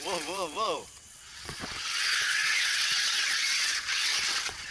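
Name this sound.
RC truck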